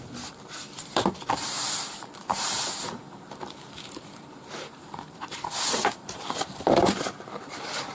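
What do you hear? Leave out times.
Sheet of paper rustling and sliding as it is handled and laid down, in a few short bursts, with several sharp taps and knocks on the desk.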